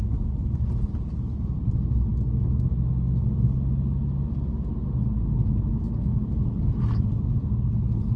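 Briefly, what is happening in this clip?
BMW M550i's twin-turbo V8 and its tyres giving a steady low rumble while driving.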